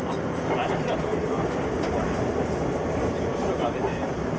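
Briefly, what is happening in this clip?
Keifuku Mobo 600 tram running.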